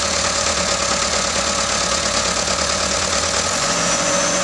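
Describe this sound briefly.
Mitsubishi Canter 125 truck's diesel engine running while its injection pump is adjusted.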